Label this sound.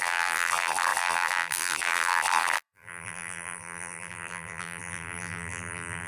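spoon stirring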